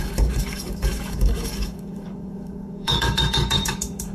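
Egg custard being whisked hard in a bowl: soft stirring at first, then from about three seconds in the utensil strikes the bowl in a fast run of ringing clinks, about six a second.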